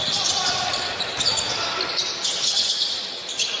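A basketball being dribbled on a hardwood court in a large arena, its short sharp bounces over a steady murmur of crowd noise.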